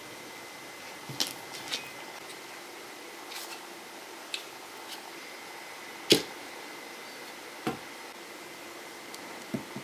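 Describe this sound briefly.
Sparse clicks and knocks of hand tools and an old wooden cleaver handle being handled and set down on a workbench.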